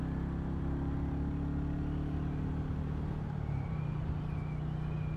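Royal Enfield Classic 350's single-cylinder engine running at cruising speed on the road, its note easing slightly over the first few seconds and then holding steady, over road and wind noise.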